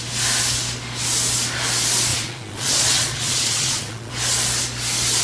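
Exercise sliders under the feet swishing back and forth across carpet in a steady rhythm, a little under one sweep a second, as the legs swing side to side in a low plank.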